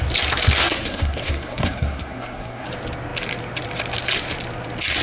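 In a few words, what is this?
foil wrapper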